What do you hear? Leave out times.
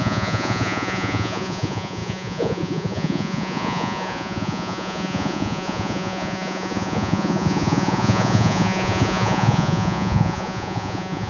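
A motor vehicle engine running over a steady low rumble, its pitch rising and falling.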